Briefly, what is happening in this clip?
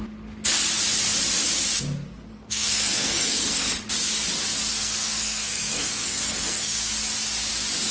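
HVLP spray gun spraying lacquer.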